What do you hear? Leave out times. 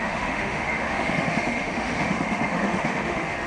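Indian Railways passenger train of LHB coaches hauled by an electric locomotive passing close by at speed.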